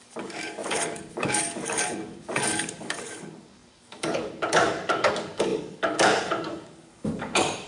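A series of short bursts of metallic clicking and clunking from a John Deere 60 tractor's flywheel and gear train being worked by hand.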